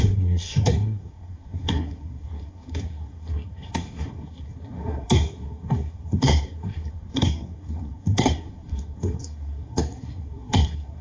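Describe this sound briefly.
A fork stirring a yogurt-dressed salad in a glass bowl.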